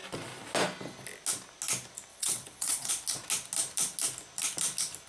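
Short spray hiss from an aerosol can of WD-40 near the start, then a knock. After that come sharp plastic clicks, about four a second, as the push-button switches on an old graphic equalizer's front panel are pressed over and over to work the WD-40 into their contacts.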